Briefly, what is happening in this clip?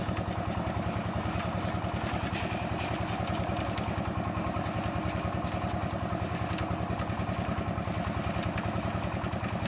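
Portable concrete mixer's engine running steadily at a constant speed, a continuous even drone.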